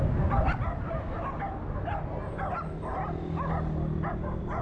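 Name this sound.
dog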